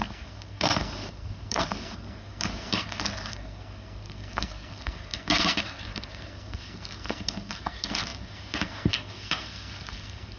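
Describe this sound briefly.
Homemade slime being handled out of a plastic tub.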